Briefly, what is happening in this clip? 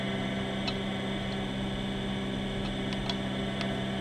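Steady electrical mains hum over a faint hiss, with a few faint clicks scattered through.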